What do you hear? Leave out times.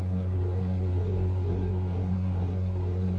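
Ford 7840 tractor's diesel engine running at a steady speed, heard from inside the cab, with the rear-mounted bale chopper running; a constant low hum.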